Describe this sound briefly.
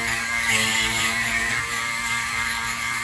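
Proxxon rotary tool running steadily.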